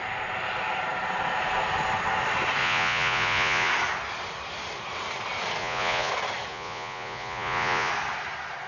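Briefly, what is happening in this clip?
Class 43 HST power car passing at speed, its diesel engine running with a steady high whine over the rush of the train.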